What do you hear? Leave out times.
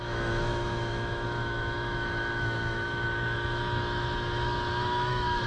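A boat's motor running under way.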